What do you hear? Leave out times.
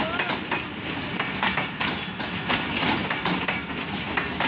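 Passenger train coaches rolling past at close range, their steel wheels clicking over rail joints in a fast, steady clickety-clack.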